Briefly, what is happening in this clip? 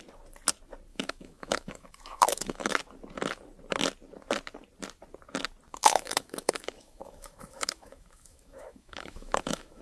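Close-miked biting and chewing of chocolate-shelled ice cream: the hard chocolate coating cracks and crunches in many sharp snaps.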